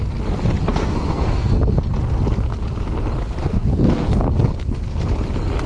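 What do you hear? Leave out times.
Wind buffeting the camera microphone as a mountain bike descends a dirt trail, with a steady rumble of tyres on dirt and frequent knocks and rattles from the bike over bumps.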